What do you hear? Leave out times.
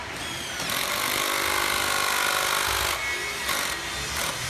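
Power screw guns of a Mantis hidden deck-clip system driving screws through clips into composite deck boards, running in short repeated bursts.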